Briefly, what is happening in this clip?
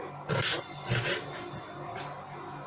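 A kitchen knife knocking on a plastic cutting board as an onion is chopped. A few sharp knocks come through.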